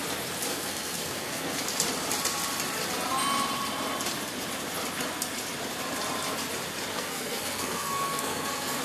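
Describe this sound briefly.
Heavy rain pouring down: a steady rush of water with many close, sharp drop hits on the paving.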